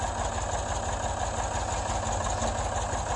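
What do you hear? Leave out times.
Ford 555B backhoe loader's engine idling steadily with an even low throb.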